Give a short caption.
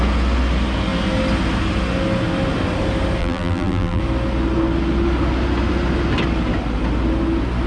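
Cat 313F LGC hydraulic excavator's diesel engine running steadily under load while the boom, bucket and swing are worked.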